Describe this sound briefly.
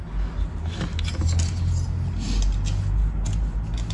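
Light clicks and taps of small parts being handled as the throttle cable is fitted to a Husqvarna 252RX brushcutter's carburettor.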